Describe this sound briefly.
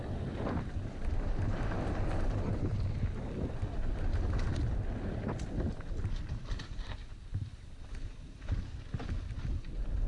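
Wind buffeting a helmet-mounted camera's microphone as a mountain bike descends a dirt trail at speed, with tyre noise and scattered knocks and rattles from the bike over rough ground.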